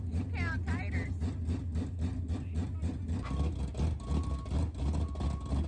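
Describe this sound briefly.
Low rumble of a vehicle engine running, with voices in the background.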